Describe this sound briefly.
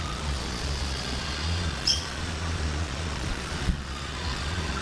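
Wind rumbling on the microphone.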